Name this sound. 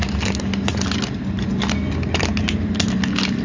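plastic label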